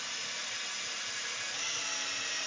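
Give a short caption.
Cordless drill driven into wooden slats in several bursts: a short one, another short one.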